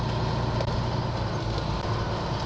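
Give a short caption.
Peterbilt 379 truck's diesel engine running steadily at low revs as the truck creeps along.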